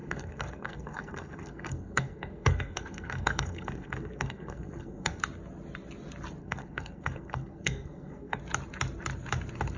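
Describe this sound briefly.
Wooden chopsticks beating eggs into a thick pancake batter in a glass bowl.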